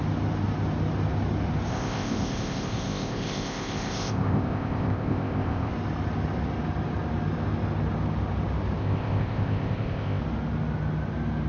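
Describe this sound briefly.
Diesel engines of parked FDNY fire trucks running steadily at the fire scene.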